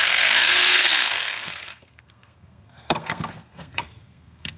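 Red cordless impact driver hammering on a bolt, stopping abruptly about one and a half seconds in, followed by a few sharp clicks and knocks.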